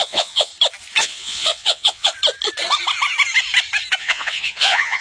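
High-pitched human laughter in quick, short repeated peals, several a second.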